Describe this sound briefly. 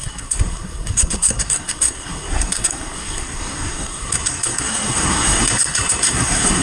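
Bicycle being ridden, heard close up: wind and road rumble on the microphone, with clusters of short high squeaky ticks that the rider puts down to her squeaking seat.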